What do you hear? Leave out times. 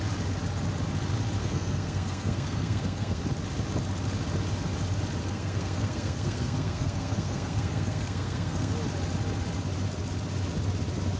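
Fishing boat's engine running steadily at a constant speed, a low, even drone, over the continuous rush of water spray and wash along the hull.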